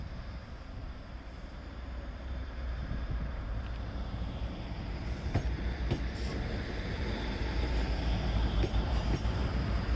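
Class 156 Super Sprinter diesel multiple unit passing close by at a platform: a low drone from its underfloor Cummins diesel engines, with wheel and rail noise, growing louder as it draws alongside. A few sharp clicks come from the wheels in the second half.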